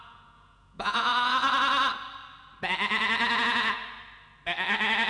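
Sheep bleating: four long, quavering baas, each about a second long, coming roughly every two seconds.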